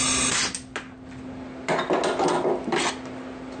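Compressed shop air hissing steadily into the underdrive clutch circuit of a 68RFE transmission on an air-test stand, cut off about half a second in with one sharp pop as the air is released. A few light clicks and knocks follow.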